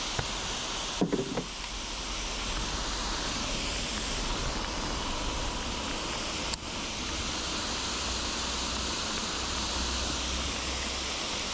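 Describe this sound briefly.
Heavy rain pouring steadily onto the lake surface, with the rushing of a nearby waterfall, a constant hiss without a break.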